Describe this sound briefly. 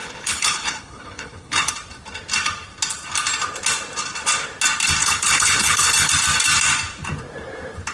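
Metal washers and hex nuts clinking and rattling as they are fitted onto a toilet's tank bolts.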